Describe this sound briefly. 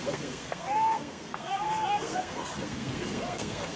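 Several voices talking over one another near the microphone.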